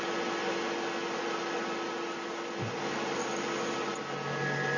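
Tormach CNC mill spindle running steadily with a small drill bit boring into hard high-carbon steel, a steady whine with several tones. About three seconds in the pitch shifts and a lower hum sets in, with a brief louder squeal about a second later. The drill is overheating in the hard steel, which the machinist calls "cooking".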